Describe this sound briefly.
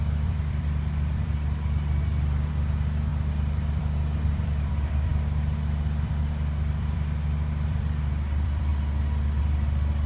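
Steady low rumble with a low hum, unchanging throughout, with a few faint high ticks now and then.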